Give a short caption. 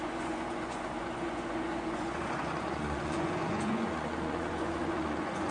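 Mitsubishi Fuso Aero Star QKG-MP38FK city bus's six-cylinder turbodiesel engine running, heard from inside the bus as a steady hum.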